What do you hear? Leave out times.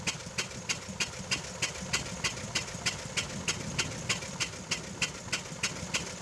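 The single-cylinder-era 16 hp gasoline engine of a 1907 Waterous horse-drawn fire engine running slowly and steadily while it drives the pump.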